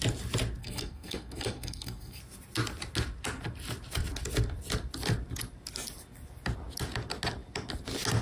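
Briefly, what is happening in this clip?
Small screwdriver and fingers working a laptop's rear I/O board free: scattered light clicks and ticks of screws, plastic and metal parts being handled.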